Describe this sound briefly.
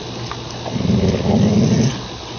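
A dog growling low at a cicada on the ground: two growls.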